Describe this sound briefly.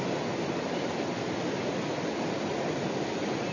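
Mountain river rushing over rocks and through small rapids: a steady, even rush of water.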